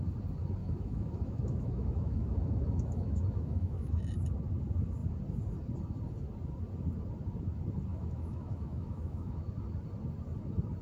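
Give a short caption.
Road noise inside a moving car's cabin: a steady low rumble of tyres and engine, with a few small clicks.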